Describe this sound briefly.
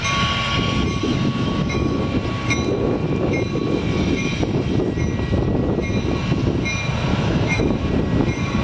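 Union Pacific diesel locomotive running light at a crawl.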